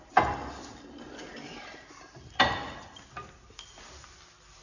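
Two sharp metallic clanks with a short ring, about two seconds apart, as a disc brake caliper is knocked into place over the rotor on the spindle, with quieter handling noise between.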